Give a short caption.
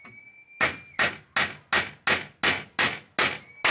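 Hammer blows on a bamboo wall rail.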